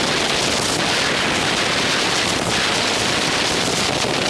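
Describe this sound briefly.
Constant wind roar on a helmet-mounted GoPro 3 at road speed on a motorcycle, with a faint, steady engine note underneath.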